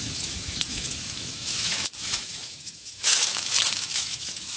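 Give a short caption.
Small stick campfire crackling, with dry twigs and leaves rustling and snapping as sticks are pushed into the flames.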